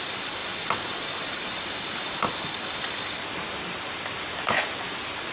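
Three short, sharp clicks over a faint steady hiss, from a hot glue gun and the plastic water bottle being handled while glue is run around the bottle's base. A faint high steady whine sits under the first half and stops about three seconds in.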